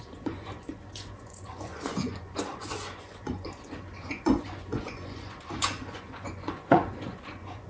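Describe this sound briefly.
Wet mouth sounds of a person eating rice and soupy sinigang with pork by hand: irregular chewing, lip smacks and small clicks.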